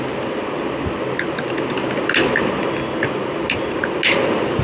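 Computer keyboard typing: faint, irregular keystroke clicks, a few at a time, with a couple of heavier key presses near the end.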